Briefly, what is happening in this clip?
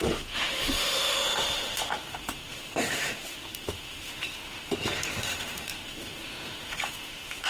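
Chinese cleaver chopping through cooked chicken on a thick wooden chopping block.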